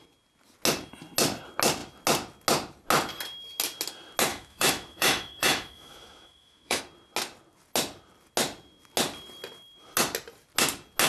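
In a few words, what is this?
hammer on anvil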